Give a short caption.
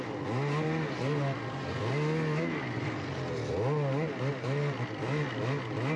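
Snowmobile engine under throttle, revving up and down over and over as the sled rides through snow.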